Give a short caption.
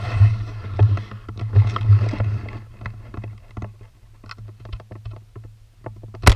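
Scraping and rustling handling noise on the camera as it is carried through snowy woods.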